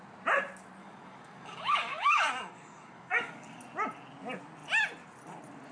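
A husky and a puggle at play, barking and yowling: one sharp bark, then two drawn-out calls that rise and fall about one and a half seconds in, then four shorter barks.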